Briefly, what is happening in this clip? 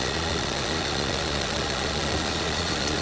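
Heavy machine's engine running steadily with a deep, even hum, heard from inside its cab.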